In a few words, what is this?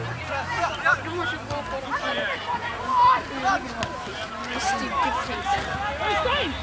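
voices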